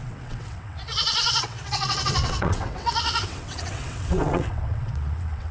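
Young goats bleating: three short, wavering bleats about a second apart, over a low steady hum.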